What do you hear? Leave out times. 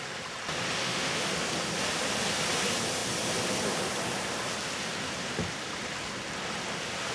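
Great Fountain Geyser erupting: a steady rushing hiss of water and steam.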